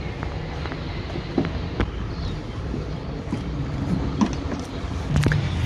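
A screwdriver working the screws out of a plastic boot-lid trim panel: a few faint, scattered clicks over a steady low rumble.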